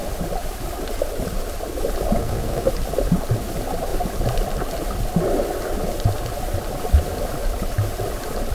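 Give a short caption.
Muffled underwater noise picked up by a camera in its waterproof housing: a steady, dull, watery rumble with a few soft low thumps.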